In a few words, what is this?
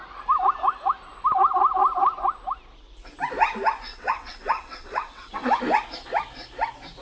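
elephant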